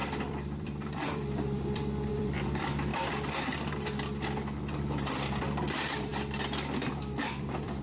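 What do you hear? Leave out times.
Kubota mini excavator's diesel engine running steadily under work, with frequent sharp knocks and cracks from the machine working through brush and trees.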